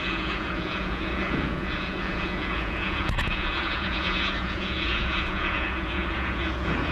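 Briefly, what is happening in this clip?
Steady hiss and rumble of steam from a standing 1875 narrow-gauge, wood-burning steam locomotive.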